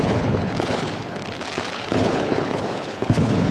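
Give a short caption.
Fireworks display.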